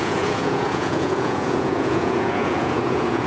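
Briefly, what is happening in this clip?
A field of dirt late model race cars running hard around a dirt oval.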